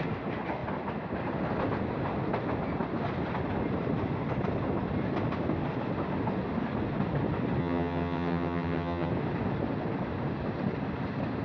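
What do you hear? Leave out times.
Passenger express train running on the rails, heard from inside a coach: a steady rumble with the wheels clacking now and then over rail joints.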